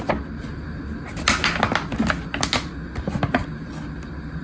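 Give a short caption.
Plastic food packaging being handled: two bouts of crinkling and sharp clicking.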